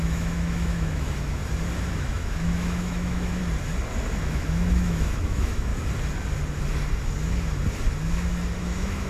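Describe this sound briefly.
Jet ski engine running under way.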